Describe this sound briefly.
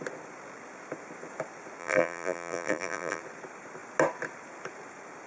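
A hook pick working the pins of a five-pin brass padlock with a wire tension wrench: irregular light metallic clicks and taps.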